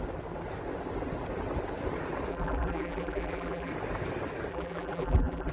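Steady road and engine noise heard from inside a moving car, a low rumble with a hiss of tyres and wind. A brief low thump comes about five seconds in.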